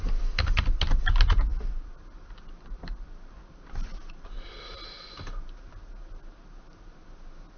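Computer keyboard and mouse clicks: a quick flurry of keystrokes and clicks about half a second in, then a few scattered clicks.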